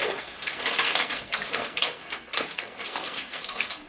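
Plastic bag of tortilla chips crinkling as a hand rummages in it: a dense, irregular run of rustles and crackles.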